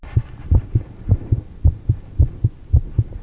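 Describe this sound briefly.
A fast human heartbeat heard through a stethoscope, a quick steady run of low thumps, raced by a large dose of caffeine and straining pushes.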